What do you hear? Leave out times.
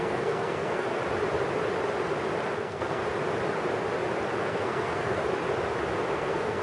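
River rapids: fast water churning white over rocks, giving a loud, steady rush.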